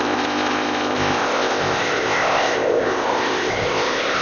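Ducati Desmosedici MotoGP race motorcycle's V4 engine held at steady high revs. A little past halfway the note dips briefly, then it rises steadily in pitch as the bike accelerates away.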